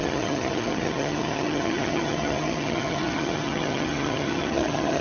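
Engine lathe running: a steady mechanical noise with a faint, even hum.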